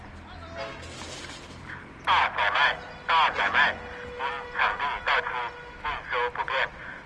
Selling china in Shangri-La, China - Selling china
Consumer advertising on a porcelain sales booth in Shangri-La, 香格里拉县, Xiānggélǐlā xiàn, 27° 50′ N, 99° 36′ O